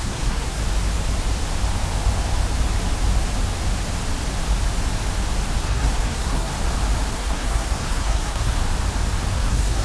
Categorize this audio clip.
Soundscapes > Nature